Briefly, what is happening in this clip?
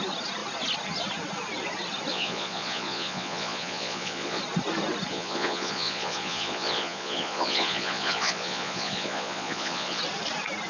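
Grassland ambience: many short bird chirps scattered throughout over a steady high insect drone.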